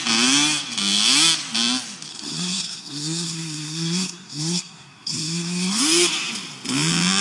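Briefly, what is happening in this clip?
ATV engine revving up and down as it is ridden around.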